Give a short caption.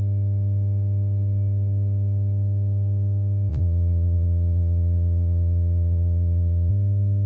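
Microwave oven transformer.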